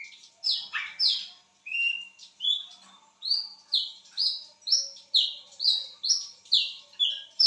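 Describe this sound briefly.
Brown-throated sunbird (wiceh, kolibri kelapa) calling.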